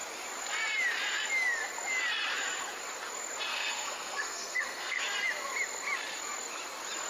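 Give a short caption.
Wild birds calling and singing: a scatter of short chirps, slurred whistled notes and brief trills, over a steady background hiss.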